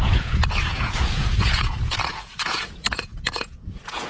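Wind buffeting the microphone for about the first two seconds, then a few sharp clicks and scrapes as a small hand pick chips into wet gravel and rock.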